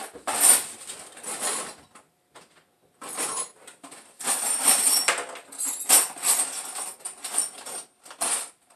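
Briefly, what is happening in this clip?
Metal tools and small parts being rummaged through off-camera.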